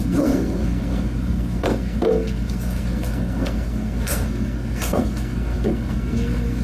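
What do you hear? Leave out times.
Sharp clacks of plastic mini hockey sticks and a ball in a knee hockey game: several scattered knocks.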